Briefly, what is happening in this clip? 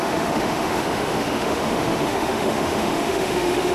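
Oliver Standard 88 tractor engine running steadily at low speed as the tractor drives slowly past close by.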